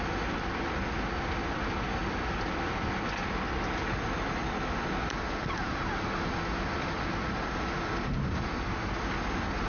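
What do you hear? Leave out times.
Steady engine hum heard inside a Boeing 767 cockpit on the ground.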